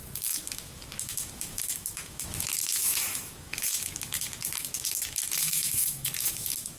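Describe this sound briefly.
Clear plastic bags around foam squishy toys crinkling as hands turn and squeeze them, in quick irregular crackles.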